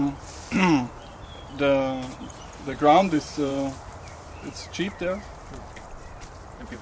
wien-stadlau, mühlgrund
landscape architect david fadovic talking about his memories of growing up in-between bratislava and vienna